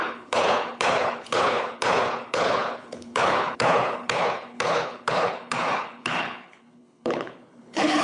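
Hand tools working plywood: a handled steel punch pressed through the holding tabs to free CNC-cut padlock pieces from the sheet, making a rhythmic series of sharp scraping strokes about two a second. The strokes pause briefly about six and a half seconds in, and near the end a fine-toothed back saw takes over with similar strokes.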